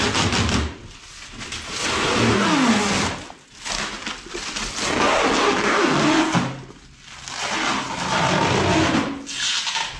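Protective plastic film being peeled and pulled off a new refrigerator's panels, in about four long pulls of a couple of seconds each with short pauses between.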